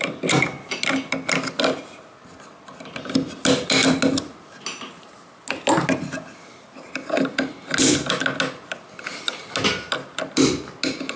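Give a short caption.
Small steel parts of a Stgw. 57 trigger mechanism being fitted into the trigger housing by hand: irregular metallic clicks, taps and scrapes.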